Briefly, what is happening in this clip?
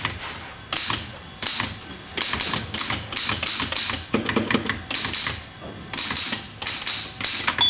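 Antique Remington manual typewriter.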